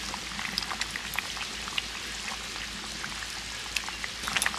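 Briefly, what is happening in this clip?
Fish curry bubbling at a boil in a kadai, a steady hiss with many small pops.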